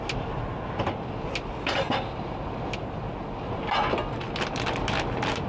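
A knife tapping and scraping on a ceramic plate while fruit is sliced: scattered sharp clicks, with louder clusters about two and four seconds in.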